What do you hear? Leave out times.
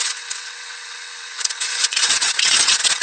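Styrofoam packing blocks and particleboard desk panels being pulled out of a cardboard box.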